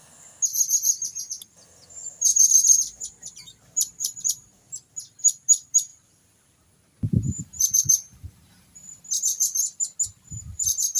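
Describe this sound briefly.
Blue-crowned hanging parrots (serindit) calling.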